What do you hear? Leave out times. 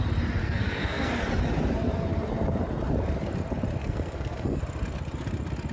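Motor scooter engine running under the camera.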